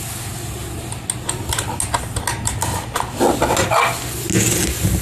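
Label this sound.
toy motor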